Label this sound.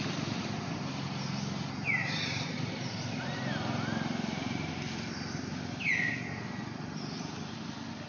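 bird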